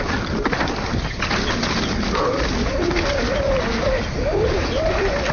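Mountain bike ridden fast down a dirt forest trail, heard from a camera on the rider. Tyres rumble and the bike rattles and clicks over roots and dirt, with wind buffeting the microphone. A wavering pitched hum rides over the noise.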